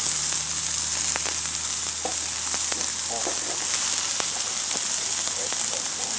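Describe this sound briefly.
Food sizzling steadily in hot fat, a continuous high hiss.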